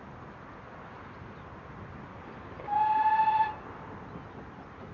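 Steam whistle of BR Standard 4MT tank locomotive No. 80104 giving one short, clear note of just under a second, about three seconds in, over steady background noise.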